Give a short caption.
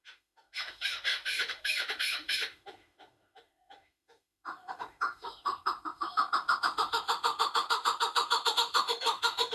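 Chukar partridge calling.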